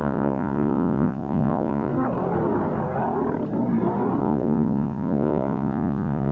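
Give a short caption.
A male lion and several lionesses fighting, several of them growling at once so that the growls overlap without a break.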